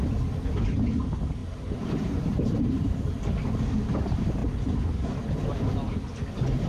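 Wind rumbling and buffeting on the microphone over the wash of choppy sea around a small boat.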